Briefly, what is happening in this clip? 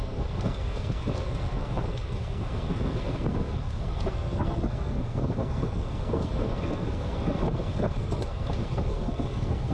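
Steady wind rumble buffeting the microphone of a camera riding on a moving bicycle, with tyre and road noise from the paved path underneath.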